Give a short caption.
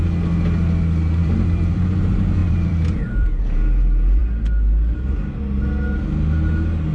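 Wheel loader's diesel engine running, heard from inside the cab.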